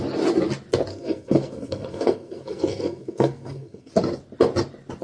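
Small foil-wrapped chocolate eggs knocking and clicking on a tabletop as they are pushed around and sorted by hand, in irregular light taps.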